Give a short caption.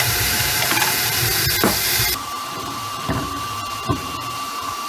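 Hand-held electric drill running steadily as it bores a hole through the reel mower's metal rod.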